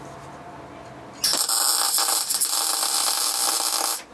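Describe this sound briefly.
MIG welder laying a plug weld (rosette) into a sheet-steel floor pan.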